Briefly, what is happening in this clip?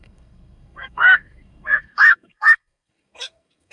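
Black-crowned night herons calling.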